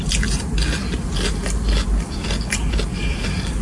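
A person chewing and crunching food close to the microphone, with irregular crisp crunches and bites.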